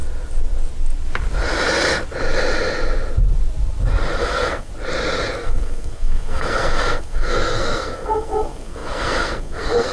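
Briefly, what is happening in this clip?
A person breathing close to the microphone in slow, repeated in-and-out breaths.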